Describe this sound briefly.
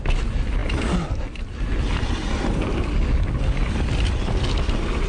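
Wind buffeting the camera microphone and tyres running over a dirt trail as a mountain bike descends at speed, a loud, continuous rumble with a few brief dips.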